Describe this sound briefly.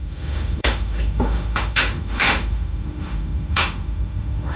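Hand socket ratchet clicking in short runs on engine bolts, with scattered sharp metal clinks and knocks.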